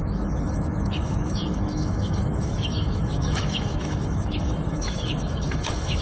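Small birds chirping in short, scattered calls over a low, steady outdoor rumble, with one sharp click about six seconds in.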